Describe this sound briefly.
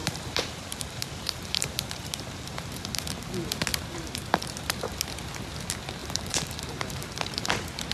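Firewood burning in a campfire, crackling with irregular sharp pops over a low hiss.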